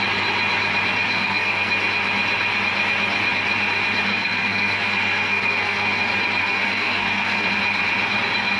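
Metal lathe running steadily while the cutting tool turns a welded steel workpiece, a continuous machining noise with a high-pitched whine over the hum of the spinning chuck.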